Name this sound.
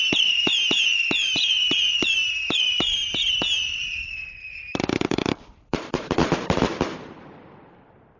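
firework cake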